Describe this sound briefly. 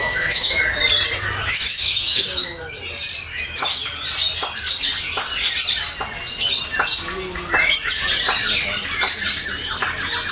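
Caged lovebirds chattering.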